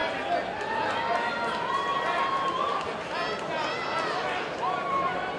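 Boxing-arena crowd: several voices calling out and chattering over one another, with drawn-out shouts rising and falling in pitch.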